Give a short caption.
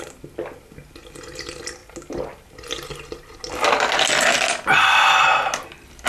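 Drinking from a plastic cup of iced drink.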